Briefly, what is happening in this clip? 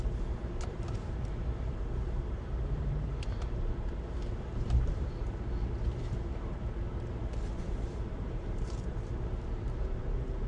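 Pickup truck engines running at low speed as the trucks crawl through a flooded, overgrown trail. A steady low rumble, with a few sharp knocks scattered through it.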